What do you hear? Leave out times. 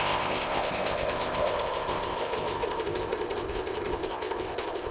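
Aldi So Crafty sewing machine stitching a seam through two layers of fabric.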